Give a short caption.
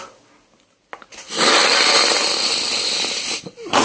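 A man making wordless noises with his mouth and breath.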